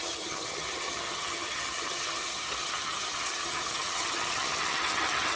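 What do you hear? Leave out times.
Dark stir-fry sauce poured into hot oil in a saucepan, sizzling hard. The sizzle starts suddenly as the sauce hits the oil and holds steady, growing a little louder as the mixture comes to a boil.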